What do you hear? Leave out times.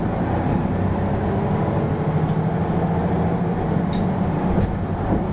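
Hino PA-KR234J1 route bus driving, heard from inside the cabin: a steady diesel engine drone with road noise, its pitch rising and falling a little as the bus moves, with a few faint clicks.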